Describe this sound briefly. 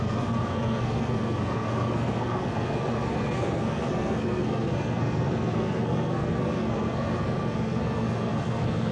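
Double-stack container freight cars rolling past: a steady heavy rumble of wheels on rail.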